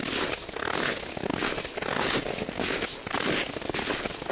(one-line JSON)
{"title": "Green Ln, Malton, UK - walking on frozen snow and ice ...", "date": "2019-02-03 08:50:00", "description": "walking on frozen snow and ice ... parabolic ...", "latitude": "54.12", "longitude": "-0.56", "altitude": "89", "timezone": "Europe/London"}